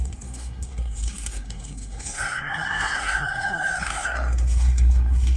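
A rooster crowing once, a long call with a drawn-out falling end about one and a half seconds in. Faint snips of large scissors cutting through the fins of a big fish.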